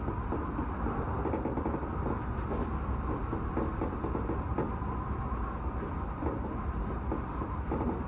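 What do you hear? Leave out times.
Odakyu 1000 series electric train running, heard from inside the front car: a steady wheel-on-rail rumble with frequent short clicks and knocks from the track.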